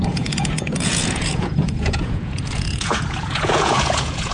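A fish splashing and thrashing at the surface beside a kayak, loudest about two and a half to three and a half seconds in, with a few sharp clicks and knocks from the fishing gear.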